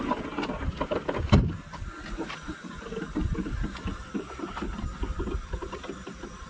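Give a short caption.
Aluminium dinghy being tipped down off a 4WD's roof rack: irregular metallic knocks, scrapes and rattles.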